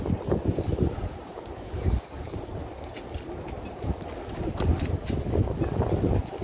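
Wind buffeting the microphone: an uneven, gusty rumble, with faint outdoor background noise beneath it.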